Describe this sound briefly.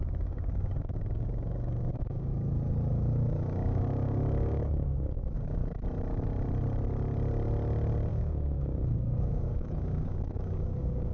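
Royal Enfield Classic 350's single-cylinder engine running steadily as the motorcycle rides along, its note easing briefly a few times.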